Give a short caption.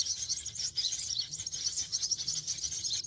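Sunbird lure call recording: a dense, unbroken stream of rapid, high-pitched chirps and twitters.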